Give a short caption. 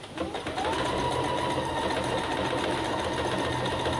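Singer Confidence computerized sewing machine.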